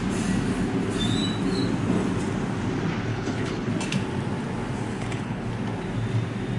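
Rewound Almonard fan-motor stator energised on the mains, running with a steady rumbling hum. A few sharp crackles of sparking come from the winding about halfway through.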